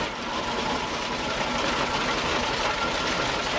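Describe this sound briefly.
Steam traction engine running as it approaches and passes, with a fast, even beat throughout, slightly louder as it comes nearer.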